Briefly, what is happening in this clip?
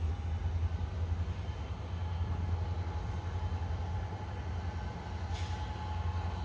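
Diesel freight locomotive approaching.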